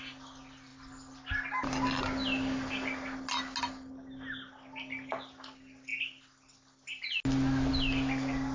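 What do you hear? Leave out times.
Birds chirping over and over in short, downward-sliding calls, with scattered sharp clicks and a low steady hum that comes and goes.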